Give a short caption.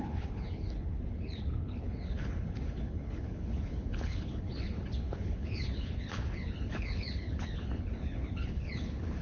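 Many small birds chirping and twittering, short overlapping calls scattered throughout, over a faint steady low rumble of outdoor background noise.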